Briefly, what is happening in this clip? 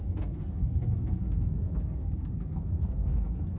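Steady low road-and-engine rumble inside the cabin of a moving car, with faint scattered ticks.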